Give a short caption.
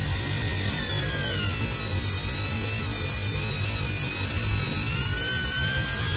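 Small electric gear motors whining through the 3D-printed plastic gearboxes of an RC model tank as its turret traverses and its gun moves. The pitch glides up and down as the motor speed changes.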